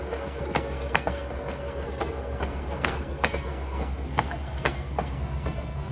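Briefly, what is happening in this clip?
A passing train: wheels clicking over rail joints.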